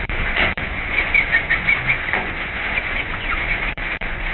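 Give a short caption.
Rain pattering steadily on a chicken coop, with the hens' short, high, soft chirps coming on and off and a few sharp taps.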